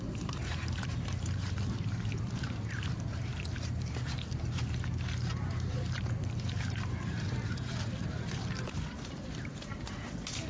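A hand working fish pieces through a wet spice paste in a steel bowl: soft squelches and many small clicks against the metal, over a steady high-pitched whine.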